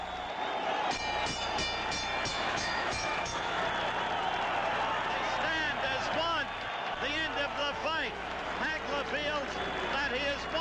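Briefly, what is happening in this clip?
Boxing arena crowd shouting and cheering.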